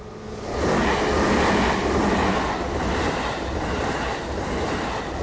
takasaki, at a railway crossing
at a railway crossing close to the main station, signals that announce the train arrival, closing of the gate, train passing, cars driving again
international city scapes - social ambiences and topographic field recordings
3 August 2010, ~13:00